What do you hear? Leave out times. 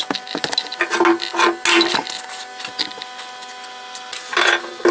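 Cordless DeWalt drill boring out the rotten wooden handle stub left in the eye of a rusty axe head.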